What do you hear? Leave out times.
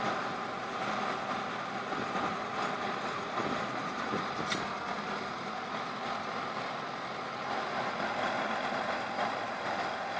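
Turbocharged T-40 tractor's four-cylinder air-cooled diesel running steadily under load while driving a rear rotary tiller through the soil. The sound grows gradually fainter as the tractor moves away.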